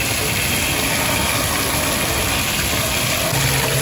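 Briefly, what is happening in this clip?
Water from a hose spraying onto a greasy metal engine valve cover and the tile floor, rinsing off the degreaser and loosened grease.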